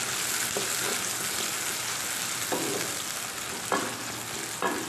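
Sliced onions sizzling in hot oil in an aluminium pot while a wooden spoon stirs them, with a few short scrapes of the spoon against the pot.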